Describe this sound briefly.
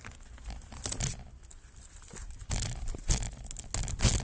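Mountain bike ridden over snow, heard from a camera mounted on the bike.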